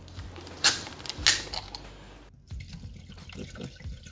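A plastic bottle of cold sparkling water is handled and opened with two short sharp noises, then the water is poured into a stainless steel bowl, splashing and running unevenly.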